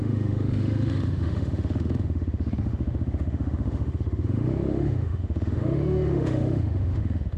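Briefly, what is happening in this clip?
ZUUM CR300NC enduro bike's 300 cc single-cylinder engine (the 177 engine) climbing a steep, rocky trail under load, its revs rising and falling again and again as the throttle is worked.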